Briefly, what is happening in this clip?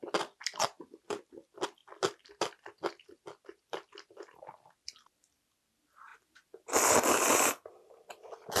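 Close-miked chewing of crunchy cucumber kimchi, a dense run of small wet crunches and clicks.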